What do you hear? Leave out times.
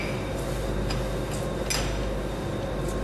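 Small porcelain saucers clinking as they are handled and set down on a stainless-steel kitchen counter: three sharp clinks with a brief ring.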